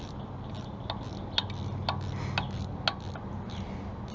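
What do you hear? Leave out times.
Hand tools clicking and tapping on metal as bolts are worked loose on an engine's lower intake: sharp, irregularly spaced clicks from a wrench and metal parts, over a low steady hum.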